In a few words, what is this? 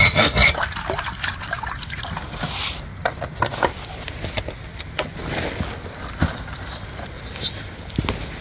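bow saw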